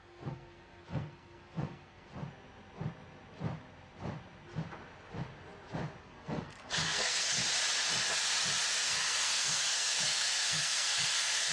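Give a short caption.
Steam locomotive 35 1097, a two-cylinder DR class 35, pulling away with a train.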